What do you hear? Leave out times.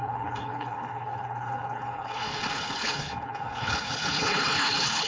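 Wood lathe motor running steadily while a turning tool cuts into a spinning spalted birch bowl blank.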